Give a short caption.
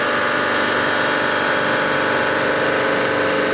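Sunnen HBS-1300 cylinder-head resurfacing machine running steadily, its cutter head taking a fine finishing cut across the deck face of an aluminium Volvo 240 cylinder head as the table feeds it through. It is a steady machine hum with several held tones.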